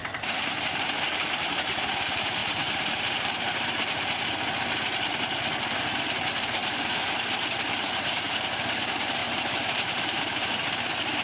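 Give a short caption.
Tractor engine running steadily.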